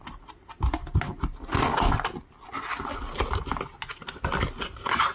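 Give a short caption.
Small cardboard box being torn open by hand: scattered light clicks and scrapes.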